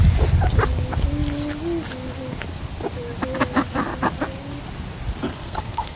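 Feeding hens giving a few soft, long-drawn calls with slight rises in pitch, among faint scattered clicks.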